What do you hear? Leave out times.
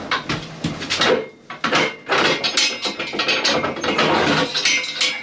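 Steel Acro prop being wound down and released: a run of metallic clanks, clicks and rattles from the threaded collar and pin.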